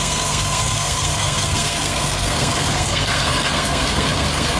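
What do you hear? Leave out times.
Pressure washer running steadily: a steady hum under an even hiss.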